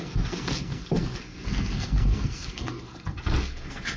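Handling noise of a person carrying a small indoor blimp through a doorway: irregular bumps, knocks and shuffling, with the loudest low thump a little over two seconds in.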